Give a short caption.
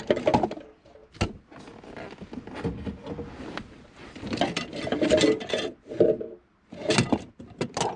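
Hands and tools working on a car's interior plastic trim: scattered sharp clicks and knocks of parts being pried and handled, with rustling between them.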